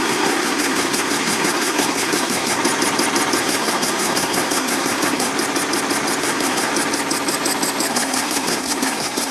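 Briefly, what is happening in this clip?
Homemade single-cylinder steam engine with a large flywheel running steadily, its exhaust and moving parts beating at a fast, even rate.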